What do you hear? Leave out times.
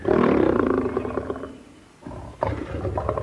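Lions mating.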